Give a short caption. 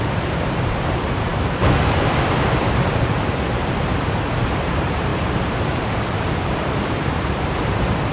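Steady rush of a creek's small waterfall cascading over stepped rock ledges.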